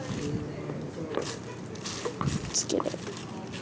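Silicone pop-it fidget toy being pressed with the fingertips, giving a few short, sharp pops about a second apart, the loudest about two and a half seconds in.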